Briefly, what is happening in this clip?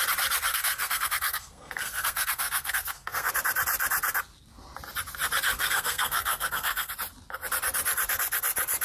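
Black colored pencil shading back and forth on paper, a fast scratchy rubbing in long runs broken by several brief pauses.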